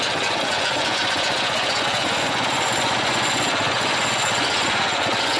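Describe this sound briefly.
Freshly reassembled Lifan 20 hp engine running steadily and loudly after a cold start that first failed because fuel was not getting through.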